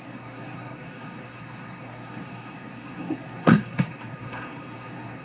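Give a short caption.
A steady faint high-pitched whine.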